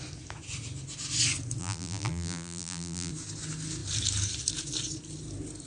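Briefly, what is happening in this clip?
African grey parrot nibbling at garden plants: scattered small crunches and clicks from its beak, with leaves rustling, over a steady low background hum.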